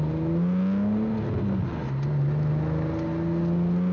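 BMW M3 engine under hard acceleration, heard from inside the cabin: the engine note climbs, dips briefly about one and a half seconds in, then rises steadily again as the car pulls harder.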